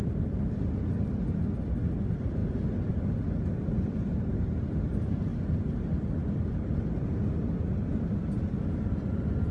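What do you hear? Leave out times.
Jet airliner's engines spooling up for takeoff, heard from inside the cabin.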